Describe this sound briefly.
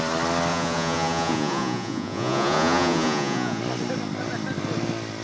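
Trail motorcycle engine revving on a climb.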